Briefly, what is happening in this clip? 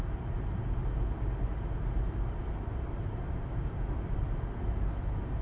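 Steady driving noise inside the cabin of a Maruti Suzuki Baleno hatchback on the move: a continuous low rumble of engine and tyres on the road.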